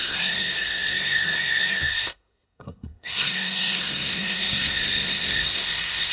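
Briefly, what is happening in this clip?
Electric drill boring holes through a steel knife blank.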